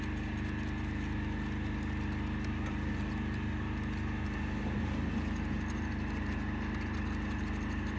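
Kiam KM3700PR pressure washer's petrol engine running steadily, a constant drone, with faint metallic ticks and scrapes of a thin wire being worked into the spray gun's brass inlet fitting to clear a dirt blockage.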